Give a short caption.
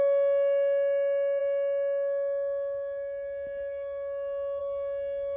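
Pole-mounted outdoor tornado warning siren with a rotating horn, sounding one steady tone that does not rise or fall in pitch.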